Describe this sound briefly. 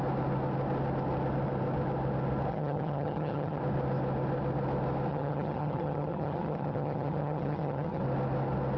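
Transit bus engine and cabin noise heard from inside the bus as it drives at a steady speed: a loud, even drone with a constant low hum.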